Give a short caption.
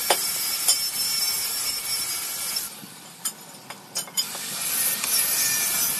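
Hand work on wood.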